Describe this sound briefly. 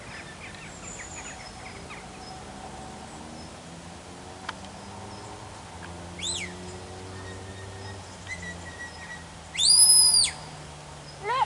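Shepherd's whistle commands to a working sheepdog: a series of short, clear whistled notes that rise and fall, spaced irregularly.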